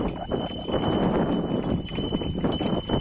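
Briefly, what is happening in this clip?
A pair of bullocks pulling a harrow through dry field soil, with shuffling hoof steps and the steady scrape and rattle of the implement.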